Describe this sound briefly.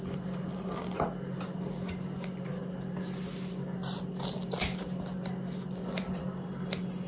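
Kitchen scissors cutting through the crisp crust and soft crumb of a baked focaccia: scattered snips and crunches.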